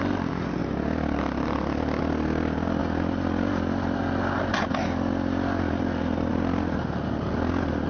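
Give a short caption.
Single-cylinder trail motorcycle engine running under load on a rough dirt track, its pitch rising and falling with the throttle, with a few sharp knocks from the ride over rough ground.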